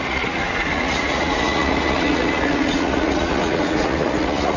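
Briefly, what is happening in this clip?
Third-rail slam-door electric multiple unit moving off, its nose-suspended (axle-hung) traction motors whining over rail and wheel noise.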